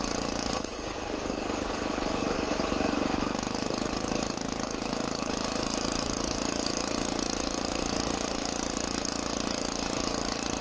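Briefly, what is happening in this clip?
Predator 6.5 hp 212cc single-cylinder four-stroke engine on a motorized bicycle, running steadily under load while the bike is ridden.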